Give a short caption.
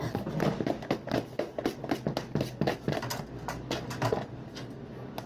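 Metal icing spatula spreading and scraping whipped cream on a cake.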